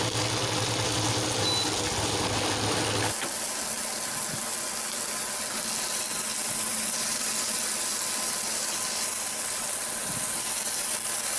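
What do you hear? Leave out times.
Pork steak and garlic sizzling in butter in a frying pan.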